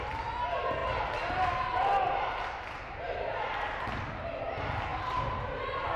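Basketball being dribbled on a hardwood gym floor, with the voices and shouts of players and spectators around it.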